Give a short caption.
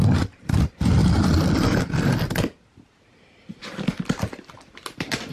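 Packing tape and plastic covering being cut and pulled off a cardboard box: scraping and tearing against the cardboard.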